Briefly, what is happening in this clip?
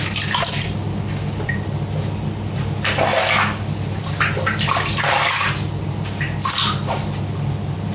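Soap-lathered bath sponges squeezed and worked by hand in a sink of water.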